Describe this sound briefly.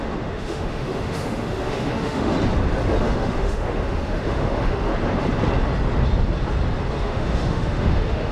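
Freight train cars rolling past, steel wheels clicking over rail joints, with a steady rumble and scattered brief sharp clicks and squeals.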